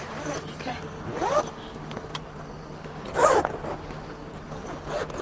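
Zipper joining the fabric side and front panels of an RV awning tent being pulled in a few short runs, each rising in pitch. The loudest run comes about three seconds in, and another about a second in.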